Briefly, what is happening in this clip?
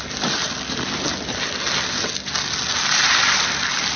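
Gloved hands squeezing and kneading a car wash sponge soaked in detergent foam: continuous wet squishing and fizzing lather, with a few sharper squelches.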